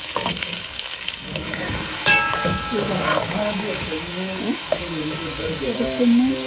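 Chopped vegetables sizzling in hot oil in a frying pan while a metal spoon stirs and scrapes them, with light clicks of the spoon against the pan and one sharper, ringing clink about one and a half seconds in.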